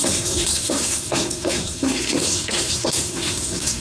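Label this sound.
frying spices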